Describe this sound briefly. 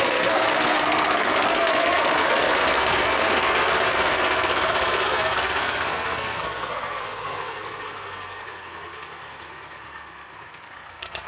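Vladimirets T-25 tractor's two-cylinder air-cooled diesel running.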